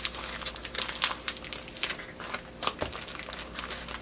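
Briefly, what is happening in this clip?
Cooking parchment crinkling and rustling in irregular bursts as it is folded and twisted closed around a piece of mackerel.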